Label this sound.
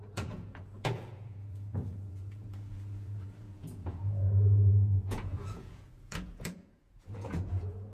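elevator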